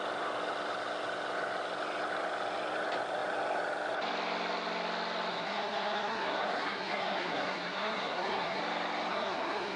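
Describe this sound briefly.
Large farm tractor's diesel engine running steadily under load as it pulls a chisel plow.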